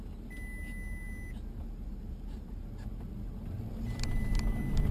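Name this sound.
car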